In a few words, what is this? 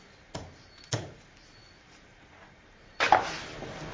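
veneer saw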